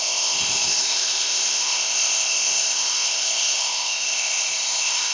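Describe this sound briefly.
Bosch GKS18V-25GCN 18V brushless 7-1/4-inch circular saw cutting along a wooden board on a guide track, its motor running steadily under load.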